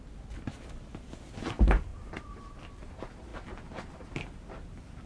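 Kitten claws catching and scratching on denim jeans as two kittens climb onto a person's legs: scattered light scratches and clicks, with one louder thump about two seconds in.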